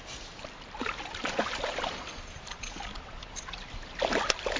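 A hooked trout splashing at the water's surface as it is played in close to the bank, with a cluster of louder splashes about four seconds in.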